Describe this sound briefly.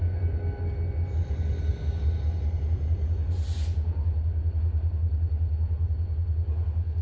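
Diesel freight train passing close by.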